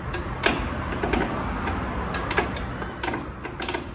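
Drum brake star-wheel adjuster being turned to spread the brake shoes, clicking notch by notch in a few irregular clicks. The shoes are well out of adjustment, which is why the handbrake does not hold.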